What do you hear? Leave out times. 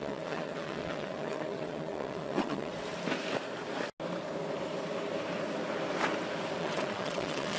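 Motorboat engines running steadily at high speed, with splashes of spray and hull slap over water.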